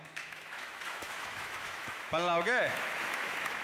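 Audience applause in a large hall, building up gradually, with a man's voice briefly rising over it a little past halfway.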